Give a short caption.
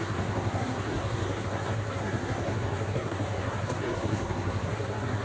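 Fast-flowing muddy floodwater rushing across a road crossing: a steady, even rush of water with no breaks.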